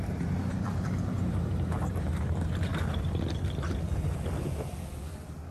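Jeep Wrangler's engine running at low revs as it crawls over a rock slab, with a few short crunches and knocks from the tyres on the rock. The engine fades near the end as the Jeep pulls away.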